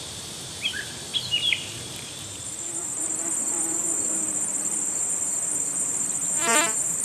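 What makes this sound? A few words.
insects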